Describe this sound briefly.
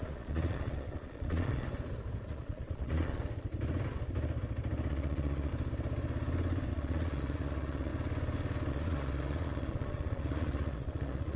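Kawasaki KLR650's single-cylinder four-stroke engine running under load while climbing a rough dirt road, its note rising and falling with the throttle.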